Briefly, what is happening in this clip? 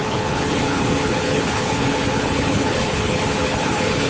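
Combine harvester running down a road, heard from its open operator's platform: a loud, steady engine and machinery hum with a few held tones and a regular throb, under wind and tyre noise.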